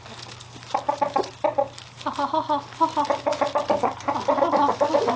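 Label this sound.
rooster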